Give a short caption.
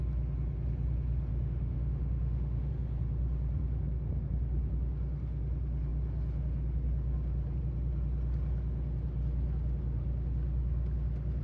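Passenger ferry's engine running with a steady low drone, heard from the open deck as the boat moves through the water.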